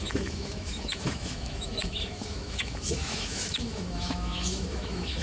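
A duckling giving short, soft peeps about once a second, faint over a low steady hum.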